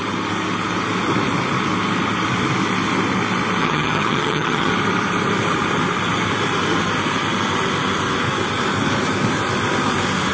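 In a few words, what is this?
engine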